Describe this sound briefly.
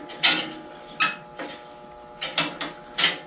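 Irregular light clicks and metallic taps as a new 3/8-inch bandsaw blade is worked into place on a Delta 14-inch cast iron bandsaw, about a dozen at uneven intervals, a few of them sharper than the rest.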